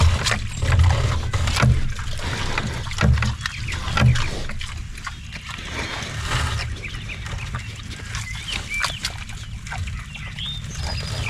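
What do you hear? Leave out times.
Gloucestershire Old Spot gilts rooting and feeding in the bedding.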